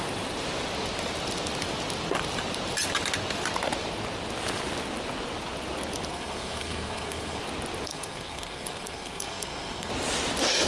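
A small fire of birch bark and split kindling catching in a ground pit, crackling with a few sharp pops: a loud pop about two seconds in, a quick run of cracks just after, scattered smaller ticks, and a short rustle near the end, over a steady outdoor hiss.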